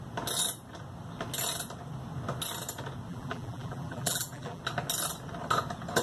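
Socket ratchet wrench clicking in short bursts about once a second as the handle is swung back and forth, loosening a bolt.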